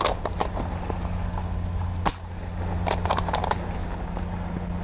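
Airsoft gunfire and gun-mechanism clicks. A quick run of sharp clicks comes at the start, one loud crack a little over two seconds in, and a second quick run of five or six clicks about a second later.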